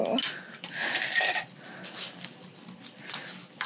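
Metal scissors being picked up and handled, clinking. There is a sharp click about half a second in, a brief metallic ring a second later, and a couple of soft clicks near the end.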